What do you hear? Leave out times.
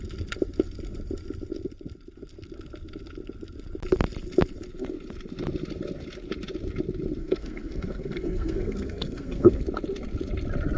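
Muffled water sound recorded underwater: a continuous low rumble and sloshing of moving water, with scattered sharp clicks.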